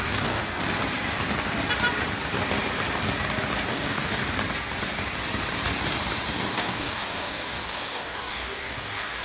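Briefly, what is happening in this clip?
Ground fountain fireworks spraying sparks.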